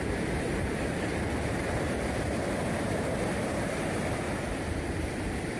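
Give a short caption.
Ocean surf washing steadily on the beach, a constant low rumble and hiss without breaks.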